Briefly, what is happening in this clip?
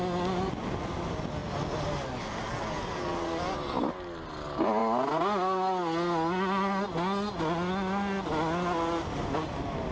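Yamaha YZ125 two-stroke motocross engine revving hard while being ridden, heard close on board.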